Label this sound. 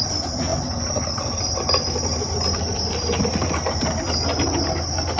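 insects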